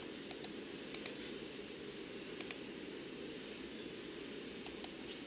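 Sharp clicks of a computer mouse and keyboard used to copy and paste text, mostly in quick pairs, about five pairs spread through the few seconds. A low steady hum runs underneath.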